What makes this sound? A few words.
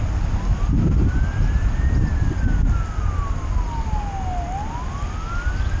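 siren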